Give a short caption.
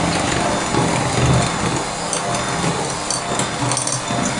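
Electric hand mixer running on low speed, its beaters working through a bowl of beaten egg yolks and whipped whites to combine them.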